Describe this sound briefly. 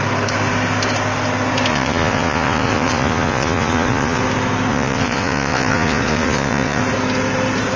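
Truck engine running under load as the truck tries to climb out of deep mud.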